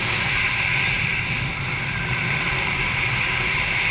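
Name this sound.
wind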